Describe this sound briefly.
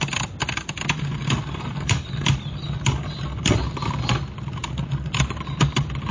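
Two Beyblade Burst spinning tops clashing in a plastic stadium.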